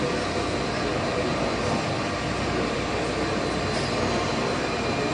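1999 IBARMIA ZV 50/3000 vertical machining center running with coolant spraying inside its enclosure: a steady mechanical rumble under a hiss of splashing coolant.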